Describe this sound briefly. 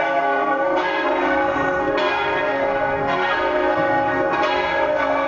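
Three Cornille-Havard church bells, cast in 1905 and 1954, swinging together in full peal. Their strokes overlap into a steady, continuous ringing.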